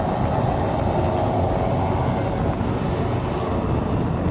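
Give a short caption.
MotoGP racing motorcycles passing trackside at high revs.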